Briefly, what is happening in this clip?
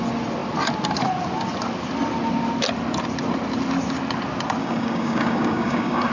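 Scattered sharp metal clicks from a screwdriver and wire terminals being worked on a fuse and relay box.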